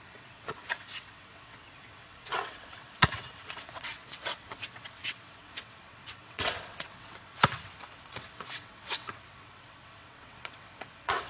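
Basketball shooting drill on an outdoor hoop: three times, about four seconds apart, the ball hits the rim with a rattly clang and then bounces with a thump on the concrete court, with lighter taps in between.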